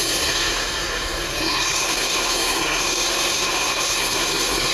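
Handheld hair dryer blowing steadily, a motor whine over rushing air, briefly dipping about a second in and then coming back up.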